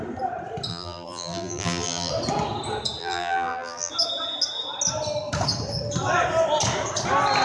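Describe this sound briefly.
Volleyball rally on an indoor hardwood court, echoing in the gym: sharp ball contacts.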